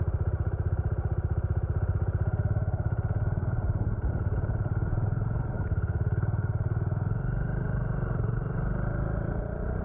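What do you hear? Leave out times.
Bajaj Dominar 400's single-cylinder engine running loudly through its exhaust.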